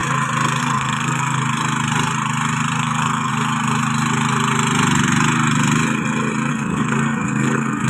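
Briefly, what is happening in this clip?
Walk-behind rotary power tiller: its small petrol engine running steadily under load while the rotary tines churn and crackle through dry soil and stubble.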